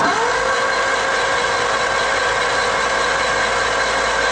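Starter motor cranking the 1944 Ford flathead V8 over steadily, its whine spinning up quickly right at the start and then holding even. The engine is being turned over with the distributor cap off to check the spark from a jumpered 6-volt coil.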